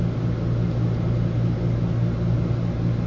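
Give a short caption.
Steady low mechanical hum with a constant pitch, unchanging and without any knocks or clicks.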